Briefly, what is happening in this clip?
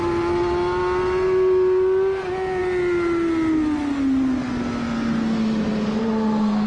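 Sport motorcycle engine running hard on a racetrack. It holds steady high revs.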